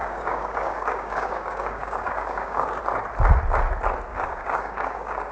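Audience applauding: many hands clapping in a steady patter, with one low thump a little past halfway.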